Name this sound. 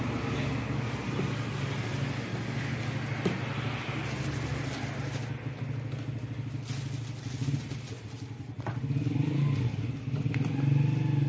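traffic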